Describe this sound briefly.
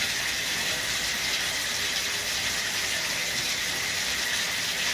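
Water running steadily from a bathtub tap, an even rushing that holds without a break.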